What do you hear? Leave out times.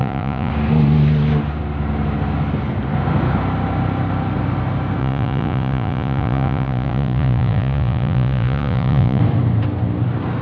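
Motor vehicle engine running on the move, with wind and road noise.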